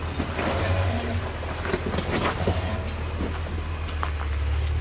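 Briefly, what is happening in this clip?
Jeep Wrangler JK's engine running low and steady as it crawls slowly over rocks in low gear, with a few sharp knocks and crunches from rock under the tyres.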